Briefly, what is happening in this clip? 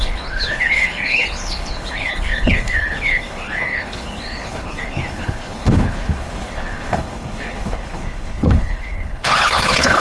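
Several birds calling, with a few sharp clicks.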